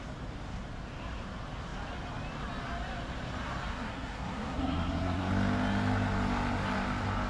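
Street traffic noise with a nearby vehicle engine running, growing louder from about four and a half seconds in and loudest near the end.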